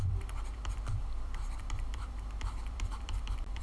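Stylus tapping and scratching on a tablet as numbers are handwritten: a string of light, irregular ticks over a steady low hum.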